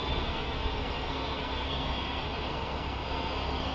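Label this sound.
locomotive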